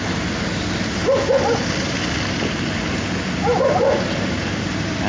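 A dog giving short, high yelps in two quick bursts of a few calls each, about a second in and again about three and a half seconds in, over a steady outdoor background.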